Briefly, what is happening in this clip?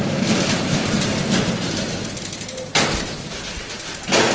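A stainless-steel rack trolley loaded with stacked mouse cages being pulled out and wheeled across the floor.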